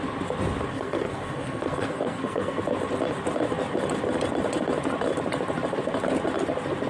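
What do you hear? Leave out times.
Electric hand blender running in a stainless-steel pot, blending yogurt and gram flour into a lump-free batter, with many small clicks and rattles throughout.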